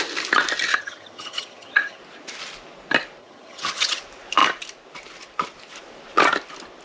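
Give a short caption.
Short pieces of dry firewood clacking against one another as they are picked up off the ground and stacked into an armload, in sharp, irregular knocks.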